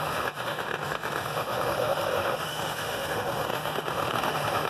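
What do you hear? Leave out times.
Scroll saw running and cutting through a shop-made walnut-and-aspen plywood ring blank: a steady machine buzz with the blade chewing through the wood.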